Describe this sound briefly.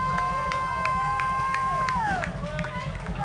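Worship singing: a high voice holds long drawn-out notes, each phrase ending in a downward slide, with short breaks between phrases.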